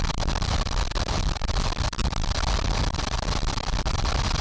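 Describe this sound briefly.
Heavy wind rush buffeting the helmet-camera microphone of a motorcycle at highway speed, loud and near clipping, with the motorcycle's engine and road noise buried under it.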